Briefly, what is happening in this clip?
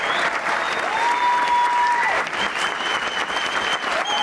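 A theatre audience applauding steadily, with voices calling out and cheering over the clapping throughout.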